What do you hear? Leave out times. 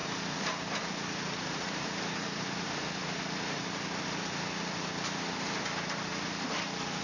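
Kobelco SK400DLC-10E high-reach demolition excavator's six-cylinder Hino diesel engine running steadily as the hydraulic demolition boom works, with a few faint knocks.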